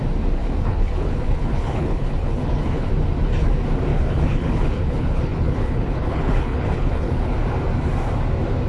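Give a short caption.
Alexander Dennis Enviro400 double-decker bus under way, heard from the upper deck.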